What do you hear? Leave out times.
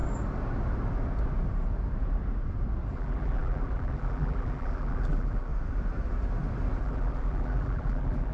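A car being driven in traffic: steady engine, tyre and road noise with a heavy low rumble.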